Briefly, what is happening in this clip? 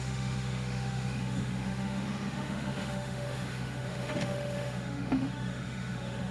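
Hitachi hydraulic excavator's diesel engine running steadily with a low, even hum.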